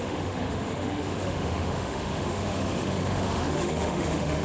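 Street traffic with a city bus passing, a steady low rumble that grows louder toward the end.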